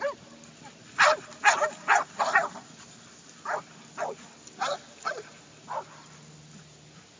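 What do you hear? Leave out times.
Cur stock dogs barking at a bunched herd of cattle, short sharp barks coming in clusters of several at a time with brief pauses between.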